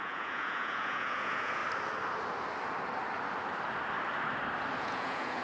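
Wind blowing outdoors, a steady rushing noise that swells and eases.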